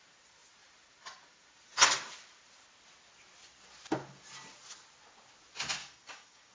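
Thin sheet steel knocking against a steel form and vise as it is bent by hand into a hexagon section: a few sharp clanks, the loudest about one and a half seconds in, then two more about two seconds apart.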